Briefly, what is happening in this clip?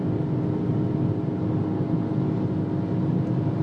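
BMW M3 E92's 4.0-litre V8 heard from inside the cabin at very high speed near its top speed: a steady loud engine note mixed with wind and road noise.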